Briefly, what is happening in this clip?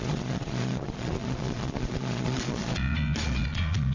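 Outboard motor running at speed, a steady low hum under the rush of wind on the microphone and water off the hull.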